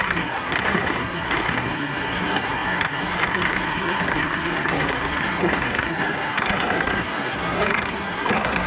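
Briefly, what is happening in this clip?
Farm tractor's diesel engine running under load as the tractor tries to pull itself and its cultivator out of mud.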